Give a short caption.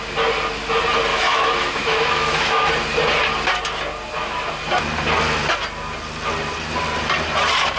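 Inside a steam locomotive's cab: steady steam hiss and running noise, with irregular sharp scrapes and clanks as coal is shovelled into the firebox.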